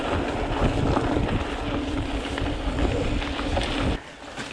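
Wind buffeting the microphone and a rumbling hum from a mountain bike riding fast down a trail. It drops off suddenly about four seconds in, as the bike slows or stops.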